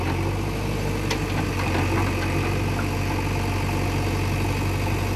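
Diesel engine of a JCB 3DX backhoe loader running steadily as the backhoe arm works to drag soil off a tipper lorry's raised bed.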